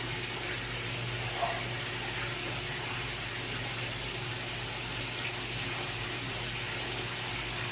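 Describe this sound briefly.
Steady rush of running water in a fish pond, such as a filter return splashing in.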